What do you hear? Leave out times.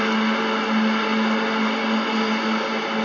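Large crowd screaming and cheering without a break, heard through a television speaker, with a steady hum underneath.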